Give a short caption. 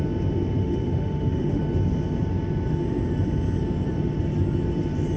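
Jet airliner cabin noise heard from a window seat over the wing during the climb after takeoff: the engines and airflow make a steady roar with a steady whine running over it.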